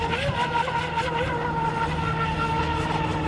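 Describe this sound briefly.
Feilun FT011 electric RC speedboat running flat out across the water, its 4S electric motor giving a steady high-pitched whine whose pitch dips slightly and recovers as it turns.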